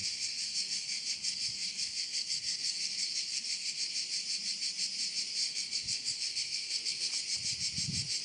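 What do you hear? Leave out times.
Cicadas singing in chorus: a steady, high, rapidly pulsing buzz.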